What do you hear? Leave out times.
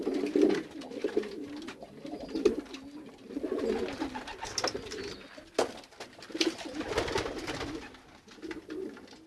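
Racing pigeons cooing: repeated low coos throughout, with a few sharp knocks.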